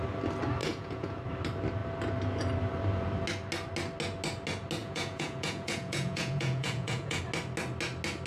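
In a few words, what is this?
chipping hammer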